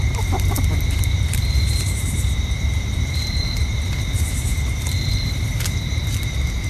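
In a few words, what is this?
chicken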